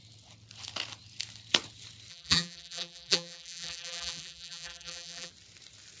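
Bubble wrap and thin plastic packaging crinkling as hands unwrap it, with a few sharp clicks around the middle and another rustle near the end.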